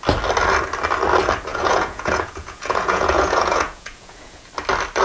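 Hand-cranked wooden box coffee mill grinding roasted coffee beans, a continuous gritty grinding as the crank turns. It stops for about a second near the end, then starts again.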